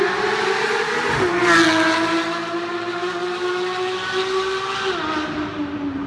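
Porsche 911 GT3 (991) flat-six on a Fi aftermarket exhaust, passing close by at high revs. Its pitch falls sharply as it goes past about a second in, at its loudest. It then pulls away under hard acceleration with the pitch rising, shifting up about four and a half seconds in.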